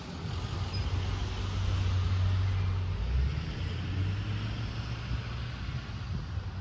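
A motor vehicle's engine running nearby, a low rumble that swells to its loudest about two seconds in and then eases off.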